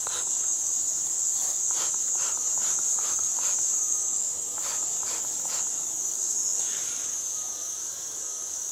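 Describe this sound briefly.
Crickets chirring in a steady, high-pitched night chorus.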